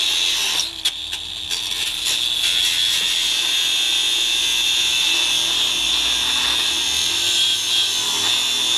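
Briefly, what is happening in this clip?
Angle grinder cutting through the metal arm of a parking boot (wheel clamp): a steady high whine with grinding hiss.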